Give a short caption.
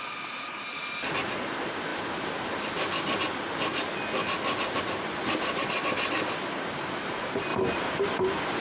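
Hammer striking a chisel to cut holes in a green bamboo tube.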